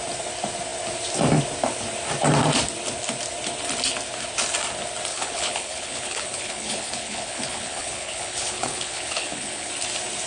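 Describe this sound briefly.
Packing tape being picked at and peeled off a cardboard box, with crackling and scratching and a few sharp knocks of hands on the cardboard. A faint steady hum runs underneath.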